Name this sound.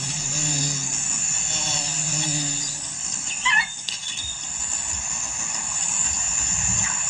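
insects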